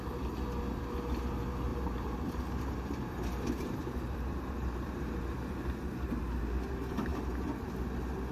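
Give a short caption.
Komatsu D31P crawler bulldozer's diesel engine running steadily under load as it pushes wet dirt with its blade.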